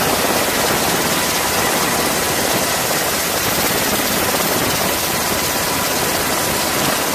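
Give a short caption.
Jet engines of a formation of fighter aircraft running at taxi power: a steady roar with faint, thin high whine tones and no break.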